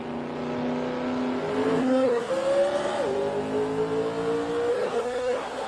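Car engine accelerating through the gears: its pitch climbs steadily, drops at an upshift about two and a half seconds in, then climbs again to another shift at the end.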